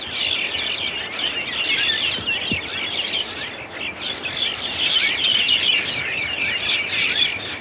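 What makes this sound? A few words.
birds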